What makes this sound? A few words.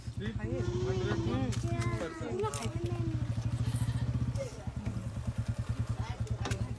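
engine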